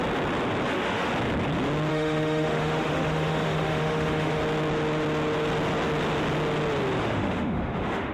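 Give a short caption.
Wind rushing over the microphone of an onboard camera on an RC Calypso glider in flight, with the glider's motor and propeller drone rising in at the launch.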